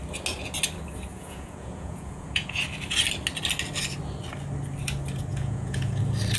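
Light clicks and brief rubbing of small parts of a disassembled iPod Nano being handled by hand, with a cluster of ticks in the middle and one sharp click near the end, over a low steady hum.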